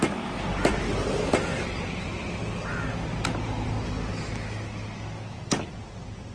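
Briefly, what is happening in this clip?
A large curved knife chopping through fish onto a wooden block: about six sharp chops at uneven intervals, over a low steady engine-like hum.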